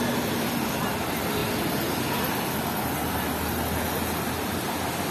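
City street traffic at a junction: cars and a double-decker bus running by, a steady low engine hum under an even wash of road noise.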